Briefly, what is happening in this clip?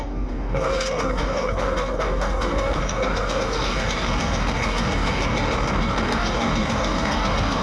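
Mercury 25 Sea Pro two-stroke outboard engine running steadily, its lower unit in a water-filled test drum with the propeller churning the water; the engine starts and runs, its carburetor freshly cleaned.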